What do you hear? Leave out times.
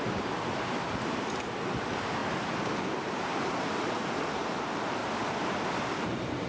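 Steady rush of wind on the microphone and sea water churning past the hull of a surfaced submarine running on the surface.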